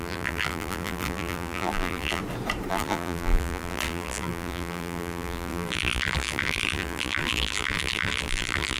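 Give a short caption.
Typing test on a KBDFans Tofu65 2.0 aluminium 65% keyboard with C³ Banana Split linear switches, an aluminium plate, GMK Oblivion keycaps, a 60 g silicone bowl mount and no foam.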